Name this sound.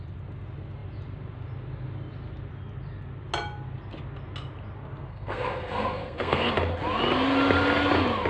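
hand mixer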